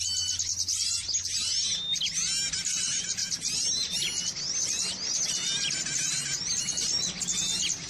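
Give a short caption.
Bird-lure recording: a noisy, agitated chorus of many small songbirds, rapid overlapping chirps and short whistled calls, high-pitched and unbroken.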